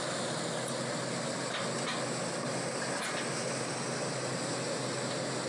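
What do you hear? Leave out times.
New Holland crawler dozer's diesel engine running steadily as the machine climbs steel ramps onto a truck bed, with a few sharp metal clanks from the tracks on the ramps.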